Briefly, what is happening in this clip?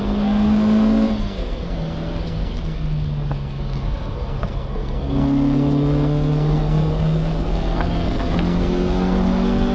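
BMW 02's four-cylinder engine heard from inside the cabin at racing speed, revving up repeatedly and dropping back in pitch at gear changes and when easing off for corners.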